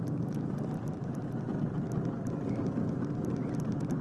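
Go-kart engine running steadily while the kart drives through a curve on the track.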